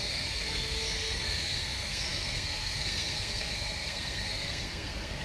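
Steady high-pitched insect chorus over a low rumble, with a few short low tones now and then.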